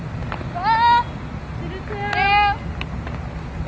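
Two short, high-pitched calls over a steady background rumble: the first, about a second in, rises in pitch; the second, past the middle, is held level.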